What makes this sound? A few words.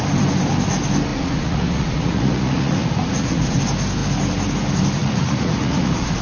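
colored pencil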